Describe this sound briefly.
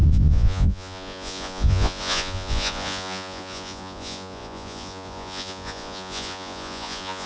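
Boots tramping through dry leaf litter and twigs, a run of irregular crackling crunches with a few dull low thumps.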